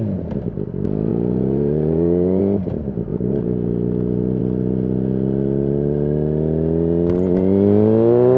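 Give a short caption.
Yamaha FZ6's 600 cc inline-four motorcycle engine pulling through the gears while riding.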